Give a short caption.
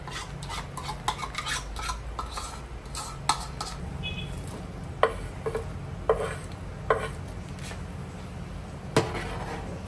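A metal utensil clinking and scraping in a large aluminium pan of tteokbokki simmering in broth.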